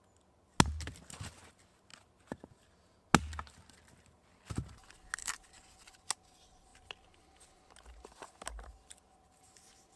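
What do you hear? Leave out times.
An axe chopping a green wood branch resting on a tree stump.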